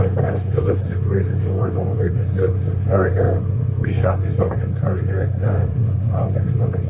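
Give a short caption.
Deep steady hum of a NSW Xplorer railcar's underfloor diesel engine, heard from inside the carriage.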